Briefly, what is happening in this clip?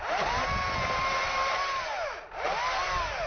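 Chainsaw cutting into a downed cedar trunk: the saw runs at high revs.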